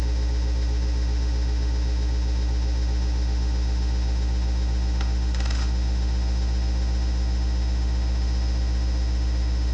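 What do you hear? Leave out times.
Loud, steady electrical mains hum with a buzzy stack of overtones in the webcam's audio, unchanging throughout, with a few faint clicks.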